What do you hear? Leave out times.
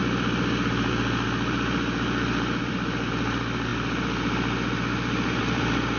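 Same Explorer 90 tractor's diesel engine running steadily under load while it pulls a five-shank Alpego KD 5 subsoiler through the ground.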